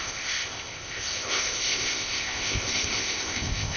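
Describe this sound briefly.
Sawmill machinery running steadily.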